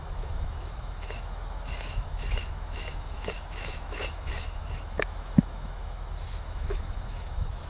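Insects chirping in short, irregular bursts over a steady low wind rumble, with a single sharp click a little past halfway.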